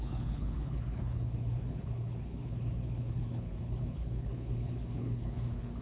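Steady low rumble and hum of the store's background noise, with no distinct events.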